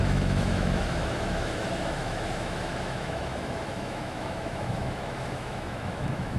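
A boat's motor running with a low hum, fading away about a second in, leaving steady wind and water noise.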